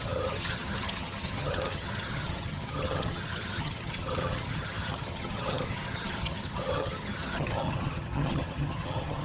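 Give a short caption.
A cyclist breathing hard in a steady, repeating rhythm while straining up a very steep paved climb on a heavily loaded bike, over low wind and tyre rumble on a handlebar-mounted camera.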